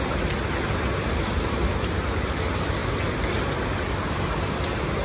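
Steady outdoor ambience: a low, flickering rumble of wind on the microphone over a faint haze of distant city noise.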